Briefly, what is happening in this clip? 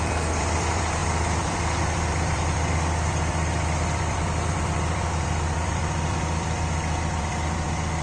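Plasser & Theurer Unimat 08-275 track tamping machine working on the line, its diesel engine running with a steady low hum under heavy machinery noise.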